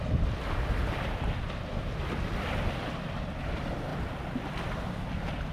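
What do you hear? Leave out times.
Choppy bay waves washing up and breaking on a sloping concrete revetment, surging in one after another at uneven intervals. Strong wind buffets the microphone with a steady low rumble underneath.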